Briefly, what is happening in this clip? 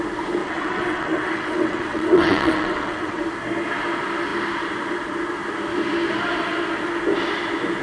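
Ice hockey game ambience in an arena: a steady low hum under scattered scrapes and clacks of skates and sticks on the ice, with players' voices calling out now and then.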